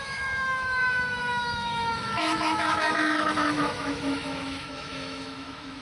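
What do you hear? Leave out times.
A fire ladder truck goes by with its siren sounding, the pitch falling slowly.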